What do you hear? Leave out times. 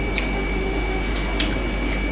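Fingers clicking and scraping lightly on a stainless steel plate while rice and fish are picked up and eaten by hand, with quiet chewing. About half a dozen scattered clicks.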